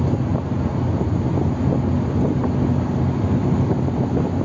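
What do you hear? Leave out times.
LCT landing-craft cargo vessel's diesel engines running steadily under way: an even, low drone with no change in pace, mixed with wind noise on the microphone.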